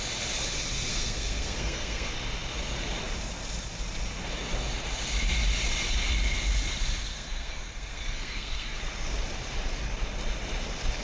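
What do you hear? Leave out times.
Wind buffeting the microphone over the steady hiss and splash of a wakeboard cutting across lake water while being towed.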